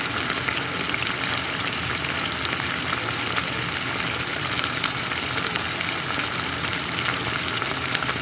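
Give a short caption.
Chunks of meat and potato sizzling in a pan of thick sauce: a steady, crackling sizzle.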